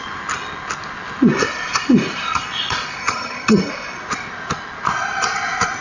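A wooden stick pounding chillies in a coconut-shell bowl, heard as irregular dull thuds and sharp clicks.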